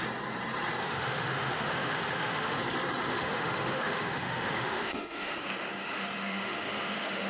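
Belt-driven bench drill press running steadily as it drills a metal part. A single sharp click about five seconds in, after which the machine's hum is slightly higher.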